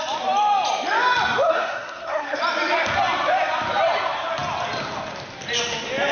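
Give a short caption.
Basketball game sounds in a large gym: a ball bouncing on the court under a steady mix of indistinct voices shouting and talking.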